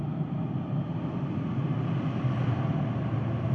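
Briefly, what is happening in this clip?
British Rail Class 345 Elizabeth line electric train running through a tunnel: a steady low rumble of wheels on rail with a faint whine. It grows slowly louder as the train comes up and passes close by.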